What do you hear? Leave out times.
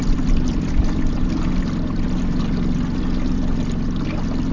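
Small boat's motor running steadily at low speed, a constant low hum, with water rushing and splashing along the hull.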